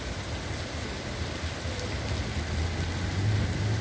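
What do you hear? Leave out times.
Heavy rain pouring onto a paved street and pavement, a steady dense hiss of falling water.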